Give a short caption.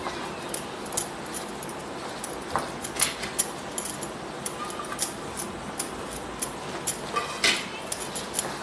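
A hand kneading coarse-ground horse gram batter with chopped onion in a glass bowl: faint rustling of the grainy batter with scattered, irregular clicks and taps against the glass.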